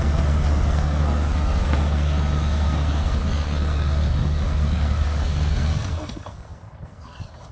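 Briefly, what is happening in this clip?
Diesel tractor engine running steadily under load, an unhurried, even tractor sound, as it pulls a rotary tiller with a ridge-forming plastic-mulch layer.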